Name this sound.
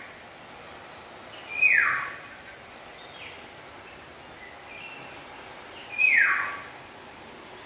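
oriole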